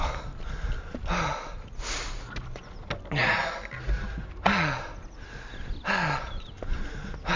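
Footsteps scuffing on gritty concrete, roughly one every three quarters of a second, with heavy breathing: a short exhale that falls in pitch about every second and a half.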